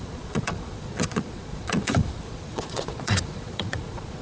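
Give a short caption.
Light plastic clicks of a car's dashboard menu buttons being pressed to scroll through the instrument-cluster display.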